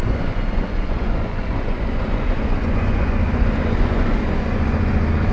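Yamaha Ténéré 700's parallel-twin engine running steadily at low revs as the motorcycle rolls along, its note holding even from about two seconds in.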